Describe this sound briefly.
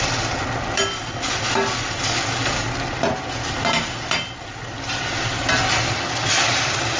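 Eggplant pieces sizzling in a stainless steel frying pan in a sauce of soy sauce, chili, garlic and water, while a spatula stirs and turns them.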